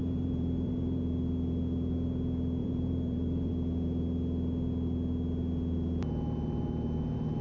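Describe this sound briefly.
Single-engine Mooney's piston engine and propeller droning steadily in the cockpit on final approach.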